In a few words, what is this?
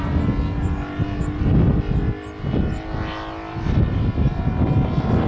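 RC airplane engine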